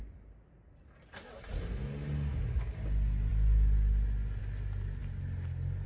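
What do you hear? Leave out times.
BMW 435i's turbocharged 3.0-litre inline-six being started.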